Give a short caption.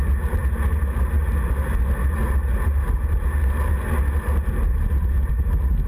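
Heavy wind rumble on the microphone of a camera riding on a moving road bike, steady and loud.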